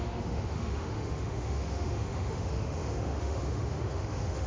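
MTR Metro-Cammell M-Train subway car heard from inside while running through a tunnel: a steady, loud low rumble of wheels on rail and running gear, with a hiss of tunnel noise above it.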